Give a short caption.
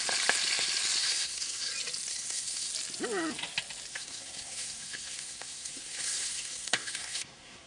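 Hot oil sizzling in a kadai as food fries, with scattered clicks and scrapes of a spatula stirring.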